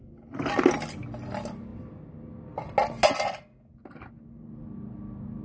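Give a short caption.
Old metal tools and scrap clinking and clattering against each other in a plastic crate as they are put down and rummaged through, in several separate bursts.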